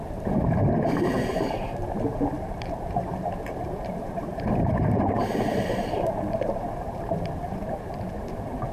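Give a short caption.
A scuba diver's regulator breathing underwater.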